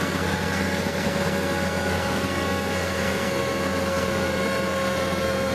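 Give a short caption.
Honda CBR650R's inline-four engine running steadily on a dyno, its pitch drifting slowly down.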